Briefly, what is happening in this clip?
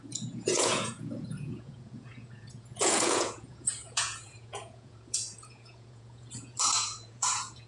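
Wet eating sounds from watery rice (pani bhat) with mango curry eaten by hand.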